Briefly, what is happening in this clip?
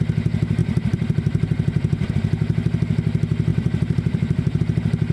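Honda Click scooter's single-cylinder four-stroke engine idling steadily through an aftermarket SC Project exhaust fitted with its silencer insert, an even, fast-pulsing exhaust note with no revving.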